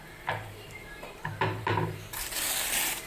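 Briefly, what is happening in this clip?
A metal roti press being worked: a few sharp knocks from its lid and handle.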